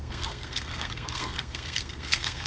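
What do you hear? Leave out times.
Thin Bible pages being leafed through by hand: a run of soft, irregular paper rustles and crinkles, over a low steady hum.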